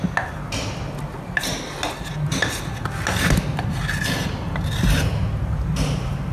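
A metal spoon scraping and clinking against a steel container while scooping thin cake batter out into foil moulds. There are several sharp taps in the first half, then longer scraping strokes.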